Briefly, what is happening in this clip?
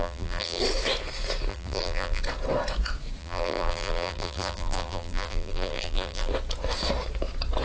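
A person eating close to the microphone: chewing and biting soft hot pot noodles and kelp.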